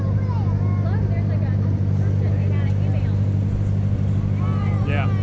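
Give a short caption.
Farm tractor engine running at a steady speed while towing a hay wagon: a constant low drone, with children's voices over it.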